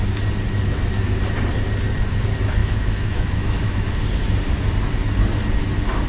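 Steady low-pitched machinery hum filling a steel ship's corridor, an even drone that holds the same pitch throughout.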